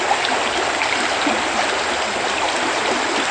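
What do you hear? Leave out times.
Water flowing steadily in a stream, with a few faint light clicks over it.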